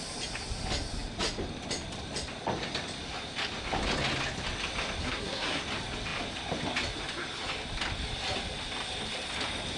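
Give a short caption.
Saxon IV K narrow-gauge steam locomotive rolling slowly past, its wheels and running gear clanking and clicking irregularly over a low rumble, with some steam hiss.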